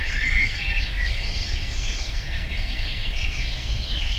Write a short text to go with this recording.
03:45 Berlin, Wuhletal - Wuhleteich, wetland